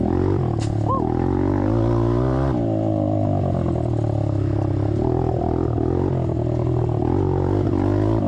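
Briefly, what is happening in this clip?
Honda CRF150F's single-cylinder four-stroke engine with its exhaust baffle removed, revving up and down continuously as the throttle is opened and closed.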